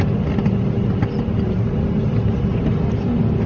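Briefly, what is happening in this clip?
Airliner cabin noise heard from a window seat.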